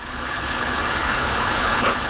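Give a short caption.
Squeal from the front wheel of a 2006 Mercedes-Benz E350: a steady high-pitched squeal in several tones, heard over the engine running.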